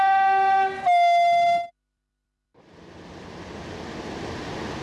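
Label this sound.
train horn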